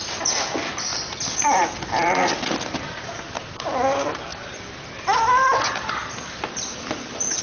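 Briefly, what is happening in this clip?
Young Jack Russell Terrier puppies whimpering and squeaking in several short bouts of rising and falling whines.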